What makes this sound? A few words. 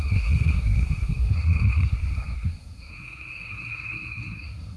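frog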